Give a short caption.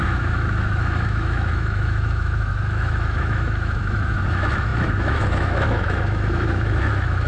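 BMW R1200GS Adventure's flat-twin boxer engine running steadily under load as the motorcycle climbs a rough dirt track.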